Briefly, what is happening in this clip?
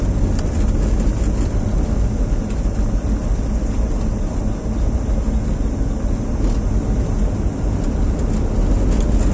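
Steady engine and road noise inside a car's cabin as it drives along at an even pace, a low rumble with a constant high hiss over it.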